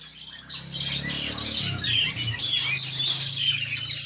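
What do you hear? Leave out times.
A group of captive black-collared starlings calling without pause, a dense chatter of chirps and harsh squawks.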